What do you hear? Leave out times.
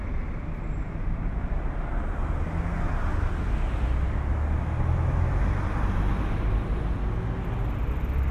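City road traffic.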